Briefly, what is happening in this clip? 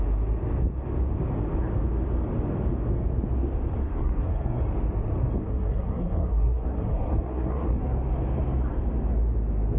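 Hong Kong double-decker electric tram running along street track, a steady low rumble of steel wheels on rail, heard from the upper deck.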